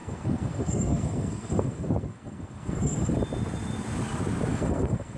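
Wind buffeting a phone's microphone, giving an uneven low rumble, mixed with road traffic noise.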